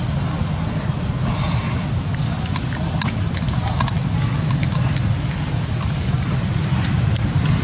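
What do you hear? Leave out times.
Forest ambience: scattered short, high chirps of insects and birds over a steady low rumble.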